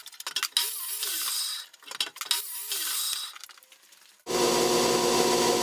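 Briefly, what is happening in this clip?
Metalworking on thin steel plate. A run of sharp metallic clicks and scrapes comes first.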